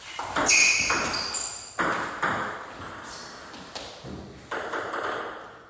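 Table tennis rally: the plastic ball clicks off the paddles and pings on the table in a run of sharp hits, the loudest just under a second in.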